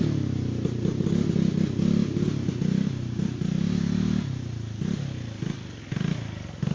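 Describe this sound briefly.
Romet Router WS50 50 cc motorcycle engine riding off-road.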